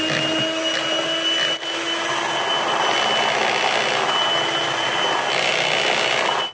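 Electric hand mixer running at a steady whine, its beaters whisking egg cake batter in a plastic bowl, then switched off abruptly near the end.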